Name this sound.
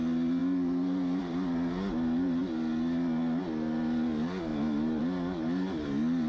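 dirt bike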